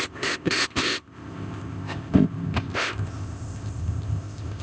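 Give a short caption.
Pneumatic impact wrench fired in about six short bursts, tightening the wheel's lug nuts.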